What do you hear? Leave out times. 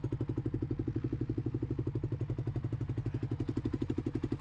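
Kawasaki KLR250 single-cylinder four-stroke engine idling steadily, its even firing holding at one speed.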